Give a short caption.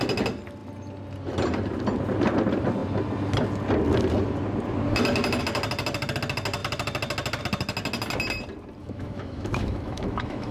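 Epiroc / Atlas Copco MB 1000 hydraulic breaker hammering its chisel into rock, a rapid steady rattle of blows.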